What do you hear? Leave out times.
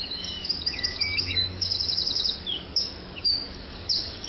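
Songbirds chirping and calling: scattered short whistled notes and sweeps.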